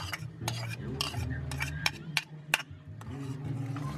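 Metal ladle clinking and scraping against a bowl and the rim of an aluminium cooking pot as chopped ingredients are tipped into boiling water and stirred. There is a string of sharp, irregular clinks over a low, steady hum.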